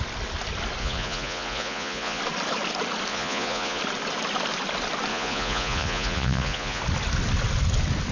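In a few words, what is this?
stream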